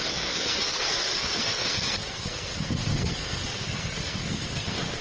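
Stir-fry of squid and green peppercorns sizzling and bubbling in a steel wok, a steady hiss that drops abruptly about two seconds in to a quieter simmer with a few low bumps.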